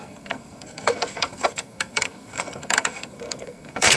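Flathead screwdriver prying at the plastic front cover of a variable-speed drive: irregular clicks and scrapes of metal tip on plastic, with two loud sharp snaps near the end.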